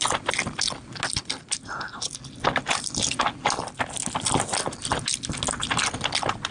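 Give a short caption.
Close-miked mouth sounds of eating spicy mutton on the bone and biryani rice by hand: wet chewing, with dense rapid clicks and smacks.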